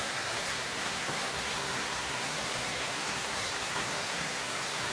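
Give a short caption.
Shallow mountain stream rushing steadily over rocks: a loud, even rush of water.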